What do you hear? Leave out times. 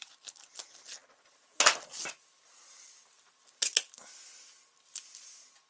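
Knife cutting through the fin rays of a walleye skin: irregular sharp snaps and crackles.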